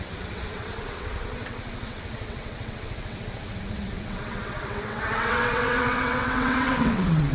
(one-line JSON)
{"title": "Yangjin Highway, 陽明山國家公園 - In the gazebo next to the road", "date": "2012-07-11 10:10:00", "description": "National park entrance, In the gazebo next to the road, Insects sounds, Traffic Sound\nSony PCM D50+ Soundman OKM II", "latitude": "25.20", "longitude": "121.59", "altitude": "211", "timezone": "Asia/Taipei"}